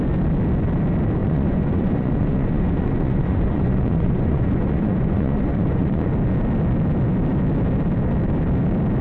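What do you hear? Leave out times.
Onboard audio from a small FPV aircraft in flight: a loud, steady rush of motor, propeller and wind noise, with a thin high whine that steps up and down in pitch a few times.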